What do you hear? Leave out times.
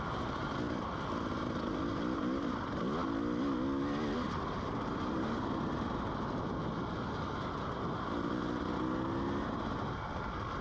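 KTM 300 two-stroke enduro dirt bike engine running hard under way. It revs up and drops back again and again as the throttle is opened and closed.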